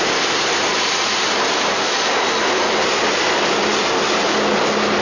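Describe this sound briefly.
Budd-built R32 subway train pulling into the station from the tunnel and running along the platform.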